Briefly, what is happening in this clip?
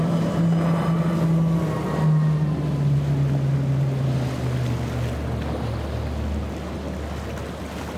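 Triple outboard motors on fast-running offshore boats, with hull spray, chop and wind on the microphone. First a Jeanneau's triple Yamaha 300s pass.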